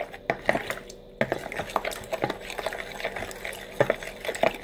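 A spoon stirring a thin starch batter in a bowl, with quick repeated clicks and scrapes of the spoon against the bowl and a brief lull about half a second in.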